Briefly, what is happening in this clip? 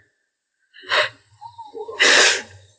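A woman crying.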